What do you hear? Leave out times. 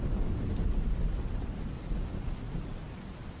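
Heavy rain pouring steadily, with thunder.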